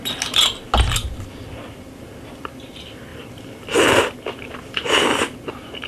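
Close-up eating sounds: quiet chewing and small clicks, then two loud slurps of soup from a bowl, a little past the middle and again about a second later.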